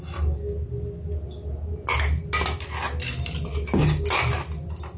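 Steel spoon and stainless-steel mixer-grinder jar clinking and scraping as coarsely ground spice masala is emptied into a small steel bowl: a single clink at the start, then a quick run of metal clinks and scrapes in the second half.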